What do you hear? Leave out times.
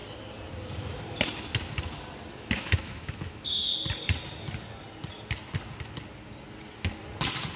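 Volleyball game sounds in a large sports hall with a wooden floor: irregular ball thuds and knocks echo through the hall, with a few brief high squeaks.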